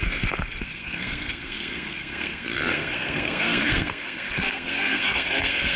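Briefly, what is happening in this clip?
Kawasaki motocross bike engine, heard close up from a camera on the bike, revving up and down as it rides a dirt track. Sharp knocks and clicks run through it.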